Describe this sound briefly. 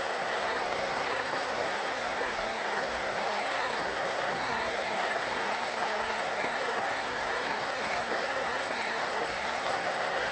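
River water rushing steadily over a low rocky weir, an even faint hiss.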